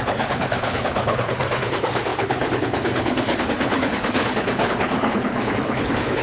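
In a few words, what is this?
steam locomotive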